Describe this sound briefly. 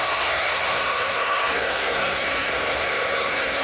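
Conair handheld hair dryer running steadily on its cool setting, a steady rush of air with a faint whine.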